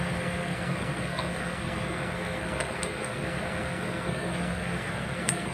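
Steady background hum and hiss of a running kitchen appliance or fan, with a few faint ticks.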